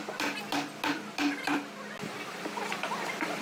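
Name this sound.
hammer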